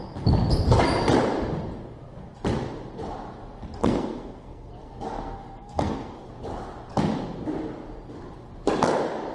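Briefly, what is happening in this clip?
Squash rally: the rubber ball smacking off racquets and the court walls in an irregular run of hits, each one ringing in the hollow court. A few short high squeaks come from shoes on the wooden floor.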